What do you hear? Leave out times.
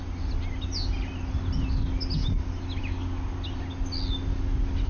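Songbirds chirping and singing in a chorus of many short, high calls, over a steady low hum.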